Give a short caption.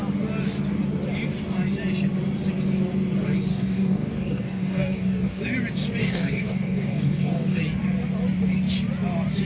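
Race car engines running on the circuit as a steady drone under crowd chatter.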